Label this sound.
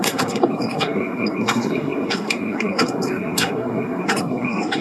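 clock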